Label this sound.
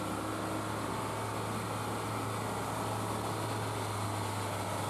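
truck engine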